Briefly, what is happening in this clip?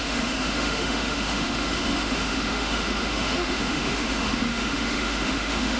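Steam locomotive, an LMS Black 5, hissing steadily while standing on a turntable being turned, with a low rumble beneath.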